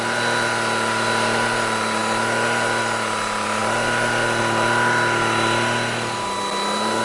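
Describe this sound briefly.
Greenote GSC50 cordless stick vacuum cleaner running on carpet.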